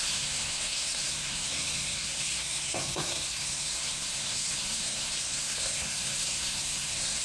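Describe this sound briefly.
Ribeye steak sizzling in hot melted butter in a frying pan.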